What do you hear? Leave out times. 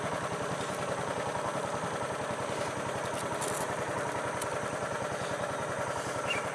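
A small engine idling steadily, with an even, unchanging running note.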